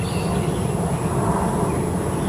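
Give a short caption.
Outdoor ambience with scattered short bird chirps over a steady low rumble and a thin, steady high-pitched tone.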